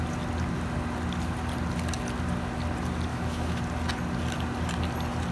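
Dog chewing a raw whole lake herring held to its mouth, with a scattering of faint short crunches as its teeth work the fish. A steady low hum runs underneath.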